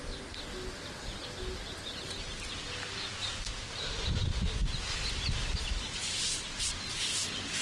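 Small birds chirping faintly in the background. About halfway through, close rustling and scraping noises set in and come in short strokes.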